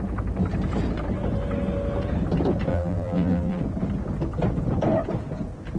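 A narrow-gauge railway carriage, an ex-Isle of Man coach, being pushed by hand along a siding: a continuous low rumble of its wheels rolling on the rails, with many small clicks and knocks.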